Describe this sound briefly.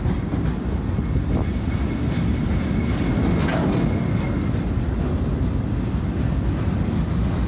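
Freight train cars rolling past close by: a steady low rumble with wheels clicking over the rail joints.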